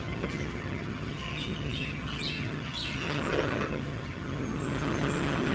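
Birds chirping in short, scattered calls over a steady outdoor background. A low steady hum joins near the end.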